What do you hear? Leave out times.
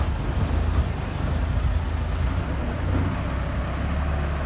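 Diesel engine of a Genie GTH-644 telehandler running steadily while the machine raises and carries a crated load on its forks.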